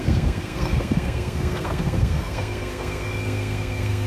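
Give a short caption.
A wooden fishing caique's launching cradle working down the slipway rails, with a low rumble and scattered knocks.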